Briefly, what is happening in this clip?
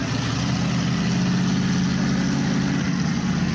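Bear Foot monster ride truck's engine running loud as the truck carries passengers.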